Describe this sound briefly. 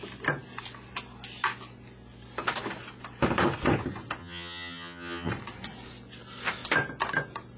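Scattered knocks and clatters of a jigsaw being handled and set down on a plywood board on a workbench.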